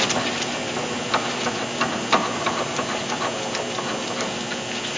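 A few light metallic clicks and taps of steel tool parts being handled, as a core retractor tool is worked off the top of a slickline JDC pulling tool. The clicks are sparser toward the end.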